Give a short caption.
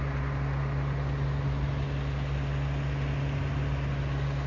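Steady rushing noise with a constant low hum running under it, unchanging throughout.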